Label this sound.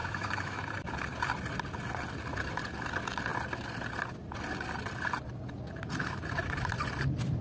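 palette knife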